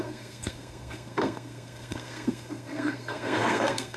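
Trading cards and hard plastic top loaders being handled: a few light clicks and taps, a short rustle of cards sliding about three seconds in, and a quick run of clicks near the end.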